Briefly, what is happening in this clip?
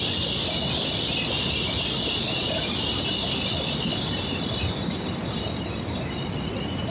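A dense, steady, high-pitched chorus of frogs calling, over a fainter rush of flowing water.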